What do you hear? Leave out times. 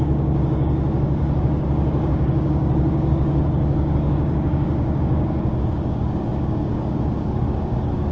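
Mercedes-Benz O530 Citaro facelift articulated bus heard from inside while under way: a steady engine drone with road noise.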